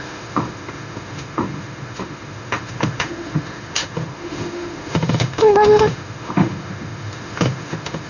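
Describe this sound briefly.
A spatula clicking and knocking against a frying pan and a multicooker's bowl as fried duck pieces are lifted across, in irregular taps.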